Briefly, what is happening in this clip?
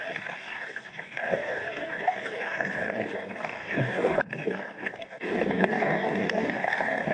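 Water gurgling and splashing around a camera held at and under the water surface while snorkelling.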